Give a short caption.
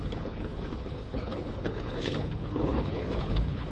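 A 4x4's engine running at low speed, heard from inside the cab, with scattered knocks and rattles from the body and suspension as it crawls over a rough, rocky trail.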